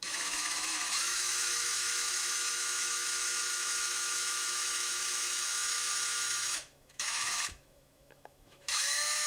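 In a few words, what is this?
drill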